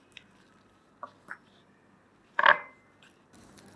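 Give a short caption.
Small plastic jar of polishing paste being opened by gloved hands: a few scattered knocks.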